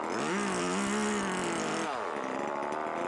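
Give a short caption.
Echo two-stroke chainsaw carving wood, its engine revving up and down over and over as each cut is made.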